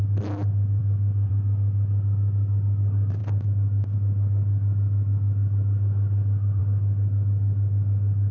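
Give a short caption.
Hot air rework gun blowing while a MOSFET is soldered onto a motherboard: a steady low hum with air noise.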